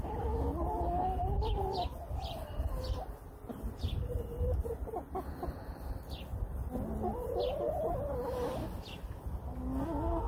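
Domestic hens clucking in low, wavering calls, coming in several spells with quieter gaps between.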